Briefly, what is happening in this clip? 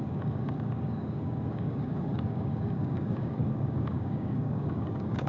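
Truck driving along a motorway: steady engine and road rumble with a faint steady whine, and a few sharp clicks spread through it.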